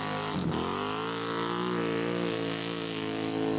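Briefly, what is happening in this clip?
ATV and side-by-side engines revving hard while churning through mud.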